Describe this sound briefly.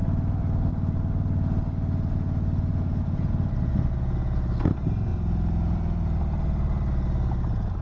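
2022 Indian Chief Bobber Dark Horse's V-twin engine running while being ridden.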